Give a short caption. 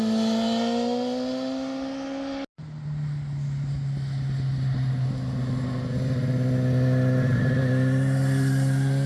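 Motorcycle engines accelerating out of a bend, one after another: each engine note climbs steadily in pitch.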